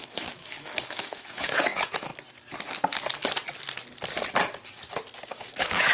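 A foil-wrapped trading-card pack crinkling and a cardboard card box rustling as the box is opened and the pack and cards are handled, in a run of irregular crinkles and scrapes.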